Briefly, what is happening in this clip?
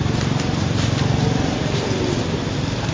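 Steady outdoor background rumble with a few faint ticks and rustles.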